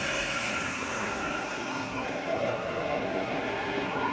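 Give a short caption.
Electric train on the Hanshin Namba Line pulling away.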